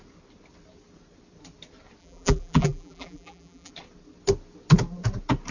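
Typing on a computer keyboard: a quiet first couple of seconds, a few scattered keystrokes, then a quick run of keystrokes about five seconds in.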